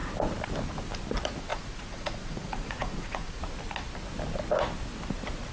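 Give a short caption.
Scattered small clicks and scrapes of a screwdriver working the terminal screws of a plug socket faceplate as the cables are loosened to be swapped over.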